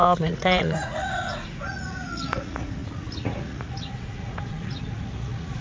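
A long drawn-out bird call in the background, starting about half a second in and held for over a second, followed by faint short high chirps and a few light clicks.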